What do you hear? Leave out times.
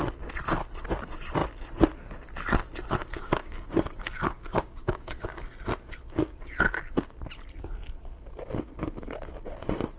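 Close-miked crunching and chewing of powdery ice dusted with matcha powder, a dense run of irregular crunches bite after bite.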